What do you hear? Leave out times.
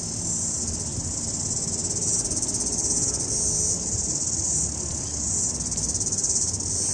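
A steady, shrill chorus of singing insects, one continuous high-pitched drone with a slight flutter, over a faint low rumble.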